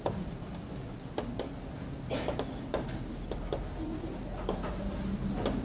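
Chalk tapping and scratching on a blackboard as characters are written: a faint series of irregular ticks, with a quick cluster of them about halfway through.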